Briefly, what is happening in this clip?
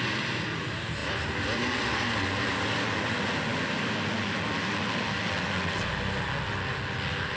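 A pack of motocross bikes at race pace, engines revving hard. The first stretch is lower and more rumbling.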